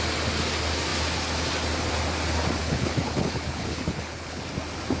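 Passenger boat under way: the steady low drone of its engine under the rush of churning wake water, with wind buffeting the microphone.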